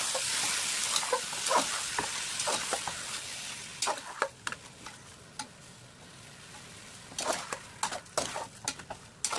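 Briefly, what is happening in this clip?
Mutton pieces frying in hot mustard oil in an aluminium pressure cooker.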